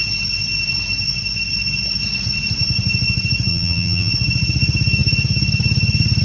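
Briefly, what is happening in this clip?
Steady outdoor background.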